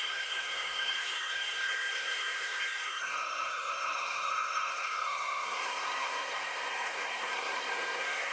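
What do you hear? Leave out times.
Single-engine piston airplane's engine and propeller heard from inside the cockpit: a steady, high-pitched drone.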